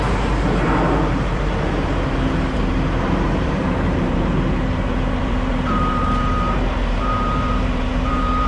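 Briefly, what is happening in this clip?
CAT 988H wheel loader's C18 turbo diesel engine running steadily as the machine moves.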